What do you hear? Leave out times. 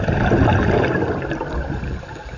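Scuba regulator breathing recorded underwater: short high hisses of inhaled air alternating with louder rushing bursts of exhaled bubbles, about four breaths.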